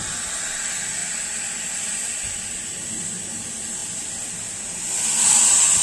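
Chai poured into a heated clay pot, sizzling and hissing as it boils up and froths over the hot clay. The hiss grows louder about four and a half seconds in.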